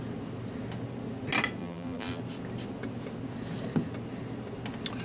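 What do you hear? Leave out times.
Handling noises at a workbench as a solder spool and soldering iron are picked up and moved.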